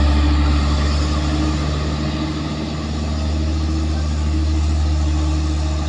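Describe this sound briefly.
Heavily loaded Mitsubishi Colt Diesel truck's diesel engine pulling steadily up a steep grade, fading as the truck climbs away.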